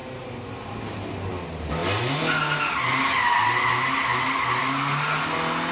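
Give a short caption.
BMW E36 drift car's engine revving up and falling back again and again as it slides, with its winter tyres squealing, heard from inside the stripped cabin.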